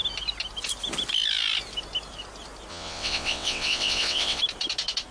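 Terns calling during courtship feeding, as a sand eel is handed to a mate. Short high calls repeat at first, with a harsher, longer call about a second in. After a short lull comes a fast chattering run of calls that speeds up near the end.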